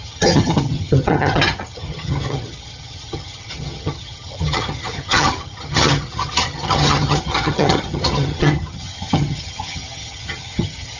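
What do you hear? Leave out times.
Onion and sausages sizzling in a frying pan while being stirred with a utensil, with frequent knocks and scrapes against the pan.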